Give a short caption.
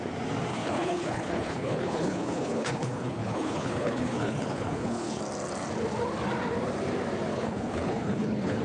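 A field of speedway super saloons racing on a dirt oval, their V8 engines running hard, the pitch rising and falling as cars lap and pass close by.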